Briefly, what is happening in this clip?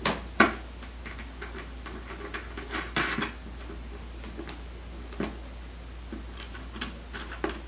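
Irregular clicks, knocks and rattles of plastic panels and small bolts being handled as a hinge is wiggled onto bolts, with a few sharper knocks.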